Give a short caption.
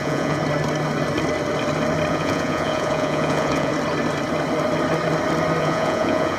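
Electric motor and gear drive of a garden-scale model streetcar running, heard from on board: a steady mechanical whine with light clicking.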